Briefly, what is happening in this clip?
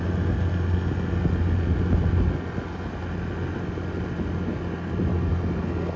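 Yamaha Grizzly 450 ATV's single-cylinder four-stroke engine running steadily under way.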